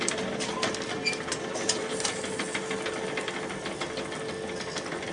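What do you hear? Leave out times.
Electric rotisserie motor running with a steady hum as its spits turn, with scattered metal clicks and clinks as the skewers are slotted into the turning spit head.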